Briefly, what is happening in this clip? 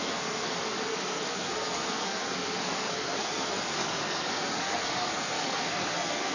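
Elio Valeri 4M/65E wood copy lathe running with its sanding unit turning.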